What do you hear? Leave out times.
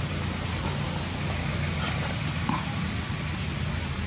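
Steady low background rumble.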